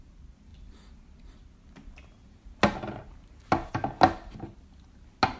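Small porcelain tea cups and a glass pitcher handled on a wooden tea tray: quiet at first, then from about halfway through a few sharp clinks and knocks as cups are set down and moved.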